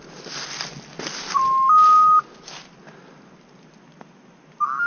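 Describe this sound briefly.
Hunter's dog whistle blown in two loud, steady blasts.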